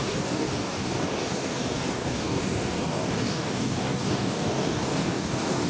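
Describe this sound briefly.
Steady hubbub of a crowd of spectators chatting, under a rushing noise of wind on the microphone.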